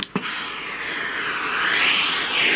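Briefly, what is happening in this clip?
A few light clicks.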